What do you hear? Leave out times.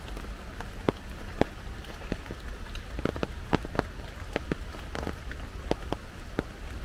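Rain falling steadily, a continuous hiss with many sharp, irregular drops striking a surface close by.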